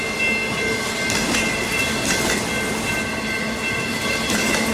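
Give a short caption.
Freight cars of a CN train rolling steadily past a grade crossing, their wheels knocking repeatedly over the rail joints. Steady high ringing tones run underneath, typical of the crossing's warning bell.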